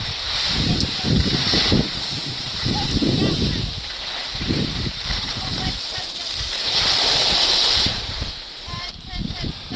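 Skis sliding and scraping over packed snow, with wind buffeting the microphone. About six and a half seconds in there is a louder scraping hiss lasting about a second, the skis skidding or carving hard.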